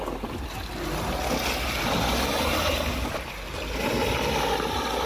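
Honda Civic sedan driving through deep, waterlogged mud ruts: the engine runs under a wash of tyres churning and splashing through wet mud and water, swelling twice.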